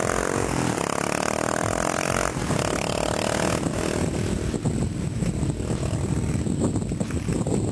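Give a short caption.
Yamaha XT 550 single-cylinder four-stroke motorcycle engine revving as it rides along the road.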